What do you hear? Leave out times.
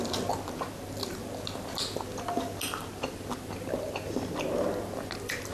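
Close-miked chewing and lip-smacking of a mouthful of rice and fried fish masala, eaten by hand, with many sharp wet mouth clicks scattered throughout.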